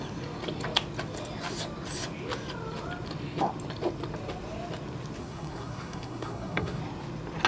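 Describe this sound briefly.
Ramen noodles being slurped in a few short noisy pulls.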